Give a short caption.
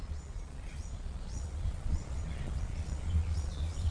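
Black-capped chickadees giving many short, high-pitched calls and chips, over a steady low rumble of wind on the microphone.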